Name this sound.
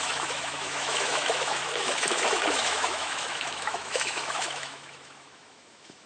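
lake waves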